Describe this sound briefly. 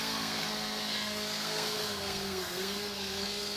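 Trials car's engine held at high revs as it claws up a muddy slope with the wheels spinning.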